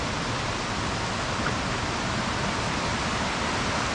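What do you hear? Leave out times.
Waterfall cascading over rock: a steady, unbroken rush of falling water.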